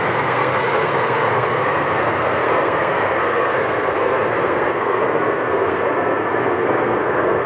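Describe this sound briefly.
Airbus A350-900 jet airliner's Rolls-Royce Trent XWB engines on landing approach.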